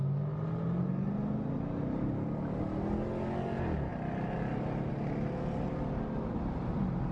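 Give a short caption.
Car engine running at a steady idle.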